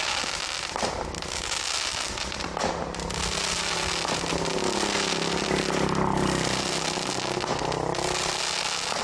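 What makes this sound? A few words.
firework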